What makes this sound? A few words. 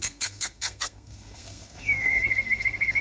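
feeding call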